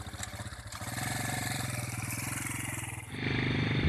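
Small Yamaha underbone motorcycle engine being kick-started, catching within the first second and settling into a steady idle on an old, hard-starting bike. About three seconds in, the engine sound becomes louder and deeper.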